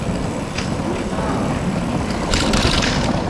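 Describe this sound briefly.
Bicycle rolling over brick street pavers, a steady rolling noise from the bike with a few sharp rattles, about three in all, as it goes over bumps.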